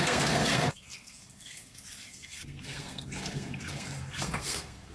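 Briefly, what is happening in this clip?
Metal clanking and rattling from an old steel bicycle being handled.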